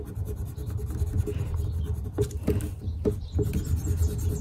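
Brown pencil scratching on paper as it draws a dark oval, with a few sharper strokes about halfway through.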